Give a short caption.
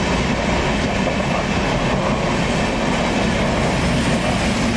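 The Shalimar–Chennai Coromandel Express running past, its coaches' wheels making a steady, loud rumble on the rails.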